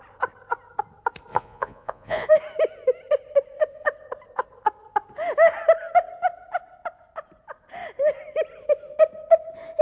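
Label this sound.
laughter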